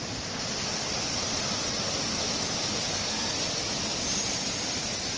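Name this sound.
waterfall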